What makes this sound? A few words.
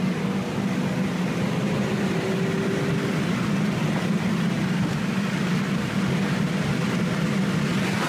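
car engine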